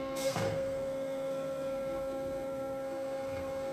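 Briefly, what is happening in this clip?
Pines NC-2 CNC tube bender's hydraulic power unit humming steadily.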